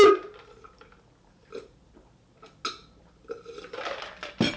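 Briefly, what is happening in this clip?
A man's pained wail and a short yelp from the burn of very spicy hot chicken, a few small clicks as he drinks.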